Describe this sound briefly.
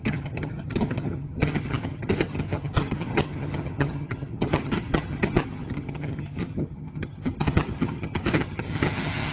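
Fireworks display: a rapid, continuous string of bangs and crackling bursts over a low rumble.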